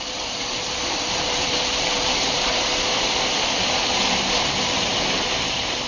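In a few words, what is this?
waterfall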